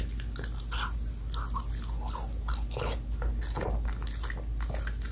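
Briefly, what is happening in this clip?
Small dog chewing and smacking on a bite of meatloaf: faint, irregular wet chews and lip smacks.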